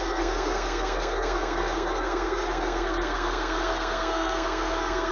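Steady hiss of compressed air from a hose-fed airbrush being worked, with a low steady hum underneath.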